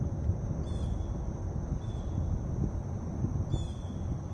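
Outdoor river ambience: a steady high-pitched insect drone with short bird chirps every second or so, over a low rumble.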